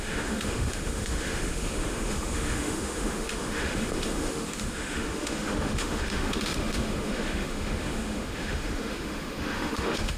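Mountain bike rolling fast down a dirt trail: a steady rush of wind on the microphone and tyre noise, with scattered rattling clicks from the bike over bumps. Near the end the noise briefly drops away as the bike is airborne off a jump, then comes back on landing.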